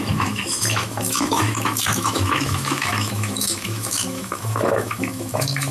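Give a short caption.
Close-miked eating: chewing and mouth sounds, with many short clicks of cutlery against the dishes.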